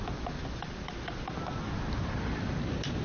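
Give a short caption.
A knife chopping the spines off a sea urchin.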